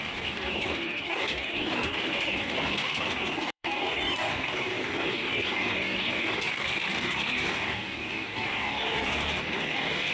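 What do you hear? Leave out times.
Tractor diesel engines running under load, the engine swelling and easing off in loudness, as one tractor tows another out of the mud.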